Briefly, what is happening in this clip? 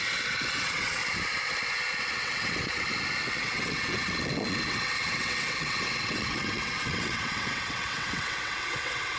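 RC model Schlüter 1250 VL tractor running under load, its Benedini sound module playing a tractor engine sound through the model's speaker while it pulls a four-furrow plough through hard ground.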